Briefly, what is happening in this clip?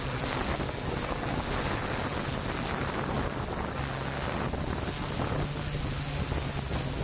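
Quadcopter drone's motors and propellers running with a steady low hum, heard through the drone's own camera microphone along with wind noise, as it descends to land.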